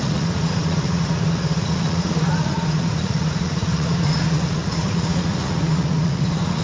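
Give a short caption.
Go-kart engine running steadily, a loud, constant drone at an almost unchanging pitch.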